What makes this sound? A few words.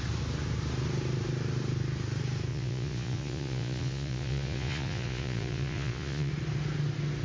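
engine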